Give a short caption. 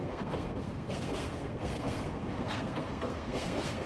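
Train running along the track, a steady rumble with the wheels clicking over rail joints.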